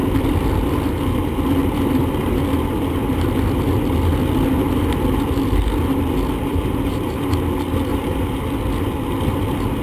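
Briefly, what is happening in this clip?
Steady wind and road noise from riding a bicycle.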